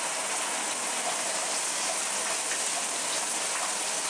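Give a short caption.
Scattered small clicks and knocks from handling a shower valve's trim.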